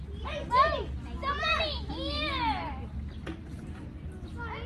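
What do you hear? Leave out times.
Children's high-pitched voices calling out and chattering in two spells.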